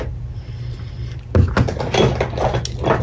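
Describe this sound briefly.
Handling of nail-stamping tools: a scatter of light clicks and knocks of small hard items being picked up and set down, about six in all.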